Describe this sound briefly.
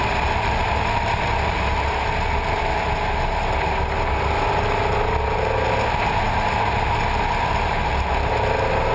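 Vintage car engine running at road speed, its pitch rising and falling with the throttle, over a steady rumble of wind and road noise.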